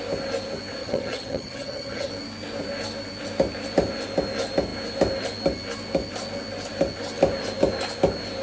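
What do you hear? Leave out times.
Immersion blender motor running steadily in a stainless-steel beaker, emulsifying mayonnaise as oil is poured in little by little, with frequent short knocks and clicks as it works in the beaker.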